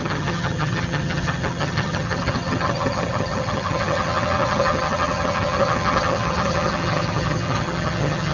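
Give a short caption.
Electric motor driving a size 12 meat-grinder auger, running with a steady hum while it pushes moistened bran mash through a 2 mm die to extrude feed pellets. The low drone shifts and strengthens for stretches as handfuls of mash are fed into the hopper and the machine takes the load.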